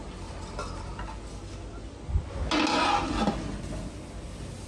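A metal lid set onto a cooking pot: a low bump a little past two seconds in, then a sharp metal-on-metal clatter that rings briefly.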